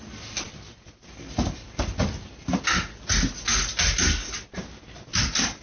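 A cat's claws scratching and its paws thumping against a door in a quick run of strokes as it leaps at it, the loudest cluster in the middle and two more strokes near the end.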